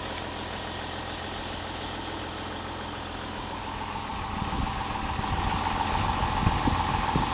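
Farm tractor's engine idling, then running louder about halfway through with a steady whine over it, heard from inside the cab.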